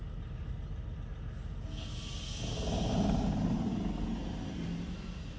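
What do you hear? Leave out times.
Heavy truck engine idling steadily while compressed air hisses at the trailer's air brake line couplings as they are connected.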